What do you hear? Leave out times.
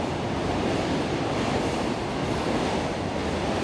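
Freight train of container wagons rolling past, a dense rumble with the wheels clacking over rail joints.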